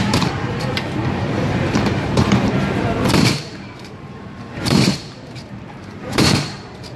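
Three loud impacts, evenly spaced about a second and a half apart, each dying away quickly, with lighter knocks and clicks in the seconds before them.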